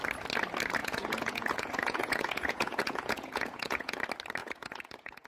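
Applause: many hands clapping, thinning out and fading over the last couple of seconds.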